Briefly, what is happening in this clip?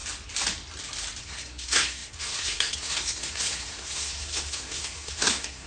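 Clothes rustling and things being handled at a metal locker, with scattered clicks and knocks throughout.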